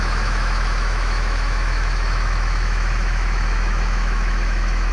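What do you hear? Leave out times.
2000 Freightliner FL70 truck's diesel engine idling steadily.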